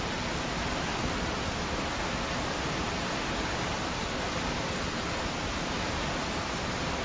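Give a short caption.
Steady rush of a waterfall, falling water making an even, unbroken noise with no change in level.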